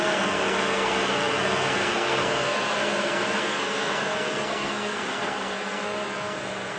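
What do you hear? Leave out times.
A motor vehicle's engine running steadily.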